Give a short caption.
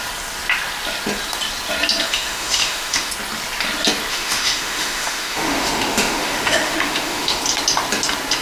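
Sesame balls deep-frying in hot oil: irregular crackling and popping over a faint steady sizzle.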